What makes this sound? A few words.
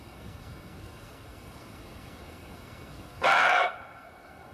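muntjac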